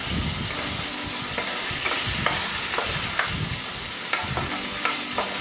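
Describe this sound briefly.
Chicken strips sizzling in hot oil in a nonstick pan, a steady frying hiss, while a wooden spatula stirs them with frequent short scrapes and taps against the pan.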